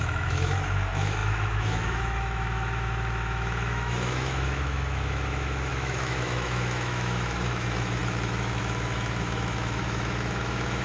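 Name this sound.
tractor engine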